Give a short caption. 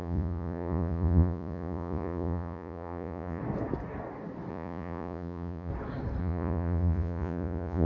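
A Southwest Airlines Boeing 737 jet airliner passing overhead.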